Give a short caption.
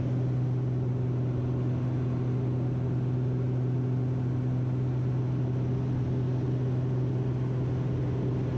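Steen Skybolt biplane's piston engine and propeller running steadily in cruise flight, heard from the open cockpit.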